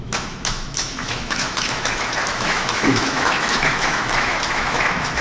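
Audience applause: many people clapping, starting suddenly just after the start and going on steadily, in greeting of an award recipient whose name has just been called.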